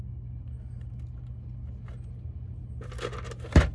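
Stones rattling and clacking in a plastic tub as a hand digs into it, about three seconds in, ending in one loud sharp clack, over a steady low hum.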